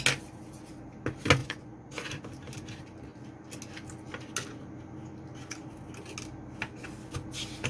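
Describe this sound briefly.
Small clicks, taps and knocks of hands handling a Crucial 2.5-inch SSD and its flat ribbon cable in an opened laptop's drive bay.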